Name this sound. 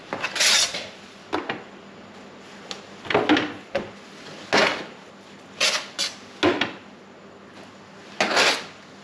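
utensils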